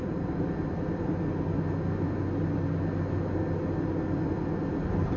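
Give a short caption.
Engine of a municipal city bus running steadily with road and tyre noise, heard from inside the moving bus, with a couple of faint clicks or rattles.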